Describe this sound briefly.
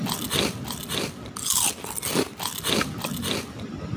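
Crunchy food being chewed close to the microphone.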